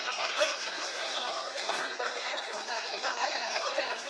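Crowd chatter: many voices talking over one another without a break.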